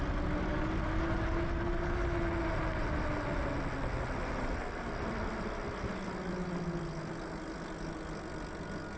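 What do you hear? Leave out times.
E-bike electric motor whining under way over a steady rumble of wind and tyre noise.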